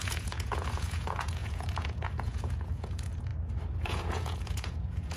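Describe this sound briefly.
Gym chalk crunching and crumbling as hands squeeze and break its lumps into powder.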